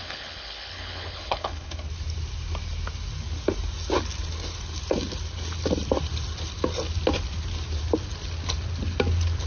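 Chopped vegetables frying in a wide metal pan over a wood fire, stirred with a spoon that knocks and clinks against the pan at irregular moments.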